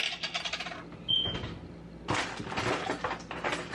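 Clinks and knocks of kitchen containers and utensils being handled: a sharp knock just after the start, scattered clicks, then a denser run of clatter in the second half.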